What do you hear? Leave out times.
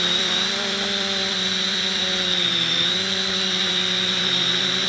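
Neewer quadcopter's motors and propellers buzzing steadily in flight, heard close up from its own onboard camera.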